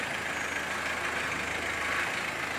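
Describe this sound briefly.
Nissan Micra hatchback pulling slowly away at low speed, its engine and tyres making a steady noise.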